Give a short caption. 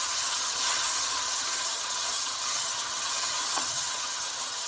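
Onion, ginger-garlic paste and spices sizzling in oil with a little water in a non-stick pot as they are stirred.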